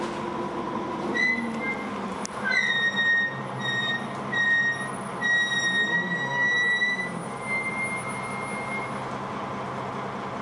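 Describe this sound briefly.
Cabin sound of a Dennis Arrow bus with a ZF automatic gearbox, its engine and gearbox whine rising and falling in pitch as it changes speed.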